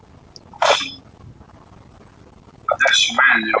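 A person's voice: a short breathy burst about a second in, then a brief stretch of speech near the end.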